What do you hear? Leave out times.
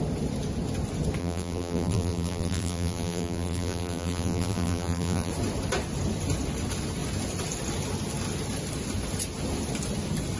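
Snow hail (graupel) falling steadily: a constant rushing hiss with a low rumble underneath and scattered sharp ticks of pellets striking.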